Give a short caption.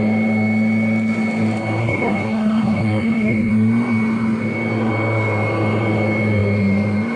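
2017 Kirby Avalir upright vacuum cleaner running steadily while pushed over carpet: a low motor hum with a steady high whine on top, the hum wavering briefly a couple of times.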